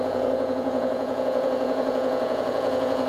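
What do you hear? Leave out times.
Milling machine face mill taking a light first facing cut across a steel block. The cut runs as a steady hum with a few fixed tones over a rough grinding noise.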